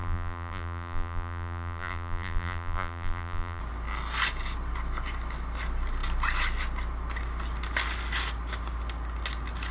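Yu-Gi-Oh! foil booster pack crinkling and scraping as hands work it open, with sharper tearing rasps about four and a half, six and a half and eight seconds in.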